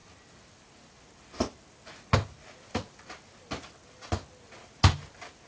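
A football on a hand-held tether cord being kicked and bouncing on artificial grass: about ten short, uneven thuds starting about one and a half seconds in, the loudest near the end.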